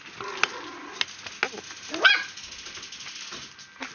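Three-week-old poodle puppies making small vocal sounds as they play: a wavering whine in the first second, then a loud, rising yelp a little after two seconds in. Light clicks and knocks are scattered throughout.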